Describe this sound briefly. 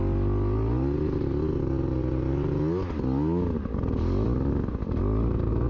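Dirt bike engine revved up and down again and again under load, its rear wheel spinning for grip in mud.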